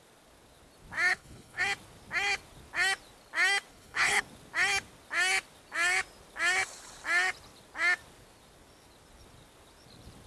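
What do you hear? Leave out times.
A hen duck quacking.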